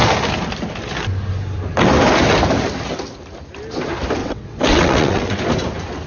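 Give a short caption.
Excavator grapple tearing apart and crushing a box truck: irregular crunching and tearing of sheet metal with glass and plastic breaking, broken by several heavy crashes.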